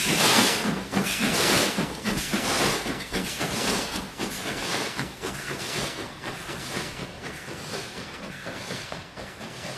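Narrow-gauge K-36 steam locomotive No. 480 working slowly past, its exhaust chuffing in a steady rhythm of about one and a half beats a second with hissing steam. The chuffs fade steadily as the engine pulls away.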